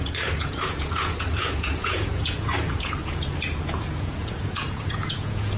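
Small irregular clicks and crackles, several a second, as a black-gloved hand picks cucumber slices out of a glass bowl of sauce.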